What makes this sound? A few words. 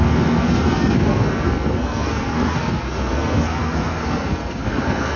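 bulldozer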